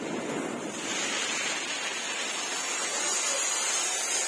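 Ground fountain firework (anar, flower pot) spraying sparks with a loud, steady hiss that starts abruptly.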